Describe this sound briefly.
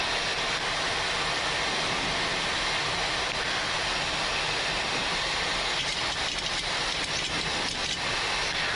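Steady rushing noise on a Boeing 737-800 flight deck in descent: airflow and engine noise.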